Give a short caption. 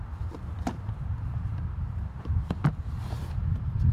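Plastic golf discs clacking together and the bag rustling as discs are set down and pulled out of a disc golf backpack: a few sharp clicks spread out.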